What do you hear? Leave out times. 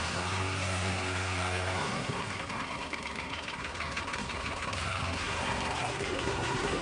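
New Holland tractor's diesel engine running steadily while pulling a tine cultivator through tilled soil.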